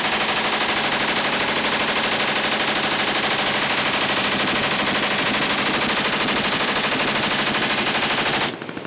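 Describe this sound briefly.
Full-automatic machine-gun fire.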